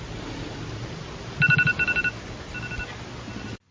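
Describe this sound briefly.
Telephone ringing.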